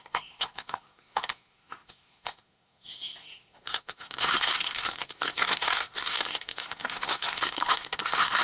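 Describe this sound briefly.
Packaging handled by hand: a clear hard plastic case clicking and tapping, and two long stretches of crinkling plastic and paper wrapping, with scattered clicks between them.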